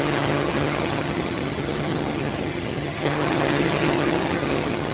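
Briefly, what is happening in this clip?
Small sea waves breaking and washing up over a pebble beach.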